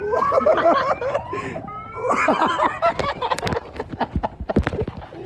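People laughing loudly, then a burst of sharp knocks and rustling as the phone is jolted about, cutting off abruptly near the end.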